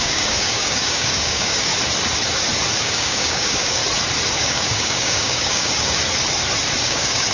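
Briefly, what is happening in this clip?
Steady, even rushing of a mountain stream, an unbroken hiss with no beat or distinct events.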